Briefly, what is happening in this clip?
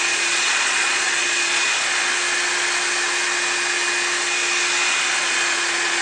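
Revlon hot air brush running on its low setting: a steady rush of air with a thin high whine and a low hum from its motor.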